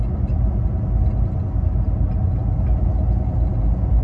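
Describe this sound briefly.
Semi-truck engine and tyre noise droning steadily, heard from inside the cab while cruising.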